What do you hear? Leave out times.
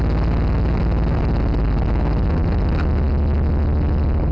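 Jeep Cherokee engine running loudly as it drives along a dirt track, heard from inside the open, windowless cab.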